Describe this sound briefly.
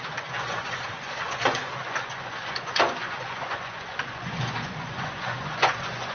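Steady rain, an even hiss with irregular sharp drips and taps of drops scattered through it.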